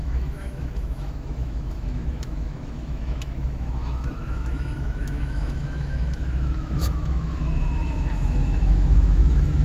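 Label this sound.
car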